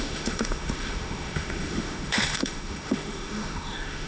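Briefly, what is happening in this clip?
Several sharp, light knocks and clicks of wood and corrugated tin being handled on top of a wooden beehive box.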